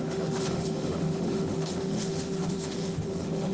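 Airbus A320 cabin noise while taxiing: a steady hum with a constant mid-pitched tone from the idling engines and cabin air, and a few light clicks and rattles scattered through it.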